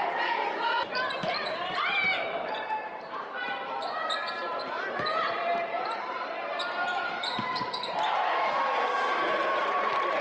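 Basketball bouncing on a hardwood gym floor, with voices echoing in the gymnasium. Cheerleaders chant at the start, and the voices grow louder near the end.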